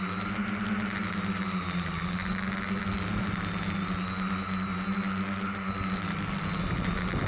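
SK450KK2 quadcopter's electric motors and propellers whirring steadily, heard through the onboard camera's microphone. The pitch wavers gently up and down with throttle, and the sound turns briefly louder and rougher about six and a half seconds in.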